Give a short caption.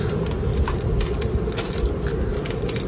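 Slime being kneaded and stretched by hand as red dye is worked in.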